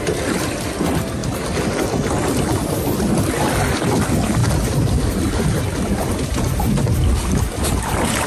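Wind buffeting the microphone on a boat at sea, a gusting low rush, with a couple of brief knocks about three and a half seconds in and near the end.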